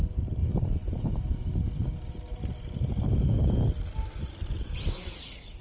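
Gusty low rumble of wind buffeting an outdoor camera microphone, loudest about two and a half to three and a half seconds in, with a brief high chirping call about four and a half seconds in.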